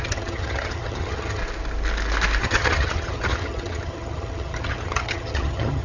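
Plastic bag crinkling and rustling as cake mix is shaken out of it into a plastic bowl, with scattered light clicks. A steady low hum runs underneath.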